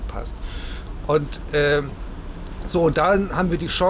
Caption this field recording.
Das Grundstück in der Eifflerstraße ist von der Finanzbehörde Hamburg als Kreativimmobilie ausgeschrieben worden. Kurt Reinke (STEG) erläutert dem Gartenkunstnetz das Kaufangebot und den Bebauungsplan der STEG.